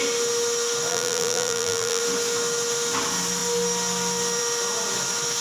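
Steady whine of a running machine over a constant hiss, with a light knock about two and a half seconds in and a short low hum just after it.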